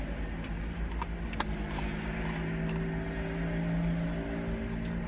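Eating sounds inside a car: chewing and sharp clicks of a plastic fork against a plastic bowl, a few clicks between about one and three seconds in. Under them runs a steady low engine hum with a few held tones.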